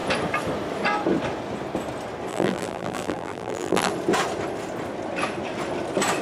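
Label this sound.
train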